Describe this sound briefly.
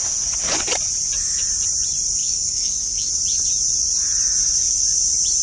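Insects shrilling steadily in a continuous high-pitched drone, with a few sharp ticks.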